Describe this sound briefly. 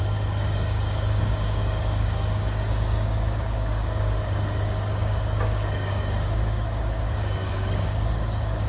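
Western Star truck's diesel engine running steadily to drive its hydraulic knuckle-boom grapple crane while the boom swings and lifts the grapple: a low steady drone with a thin steady whine over it.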